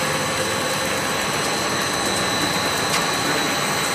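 Compound air bubble film production line running: a steady machinery noise with constant high-pitched whine tones, and a faint click about three seconds in.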